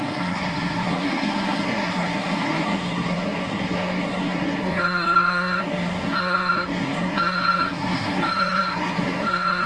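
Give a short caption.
Engine of a military backhoe loader running steadily while its backhoe arm digs.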